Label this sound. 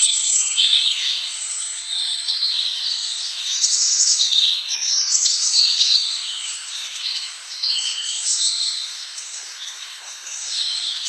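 crow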